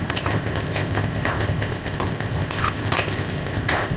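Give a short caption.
Spatula stirring chicken in a thick coconut-milk curry sauce, knocking and clicking lightly and irregularly against the pan, over a steady low hum.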